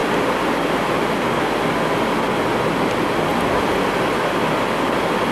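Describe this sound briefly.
Steady, even hiss of background noise with no other event.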